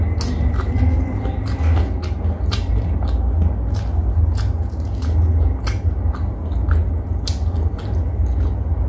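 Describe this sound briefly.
A person eating rice and steamed hilsa with the fingers: wet chewing and mouth smacks mixed with squelches of rice and fish being mashed on a plate, a steady run of small sharp clicks over a low hum.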